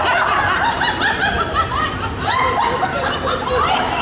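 Women laughing in runs of short, quickly repeated laughs.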